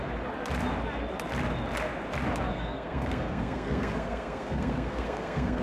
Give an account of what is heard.
11 septembre 2021 crits independencia 3
11, manifestation, independencia, septembre, crits, 3, 2021